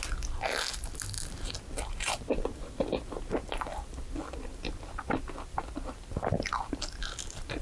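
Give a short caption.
Close-miked crunchy bites and chewing of a croffle (croissant waffle), its crisp crust crackling between the teeth.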